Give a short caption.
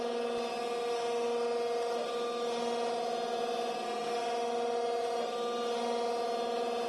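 Kent surface grinder running under power: a steady, even electric-motor whine and hum with no change throughout.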